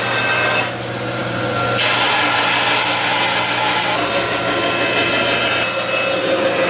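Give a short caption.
Woodworking power tool running with a steady motor hum and cutting through wooden boards.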